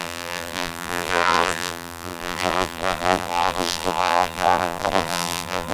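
A flat wooden board scraping and pushing loose soil in a shallow hole: one longer scrape about a second in, then a run of short, irregular scrapes.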